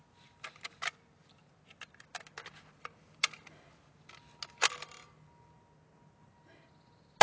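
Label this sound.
rifle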